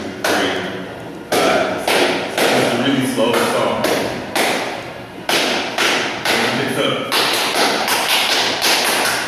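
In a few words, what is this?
footsteps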